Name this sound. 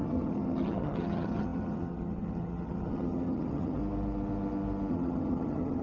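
paramotor engine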